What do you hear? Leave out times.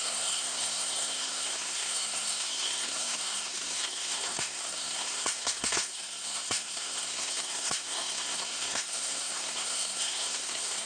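High-voltage DC flare corona discharge driven through a small series spark gap: the gap fires rapidly in a steady, high buzzing hiss while the pulsed corona glows from a hacksaw blade toward a metal plate.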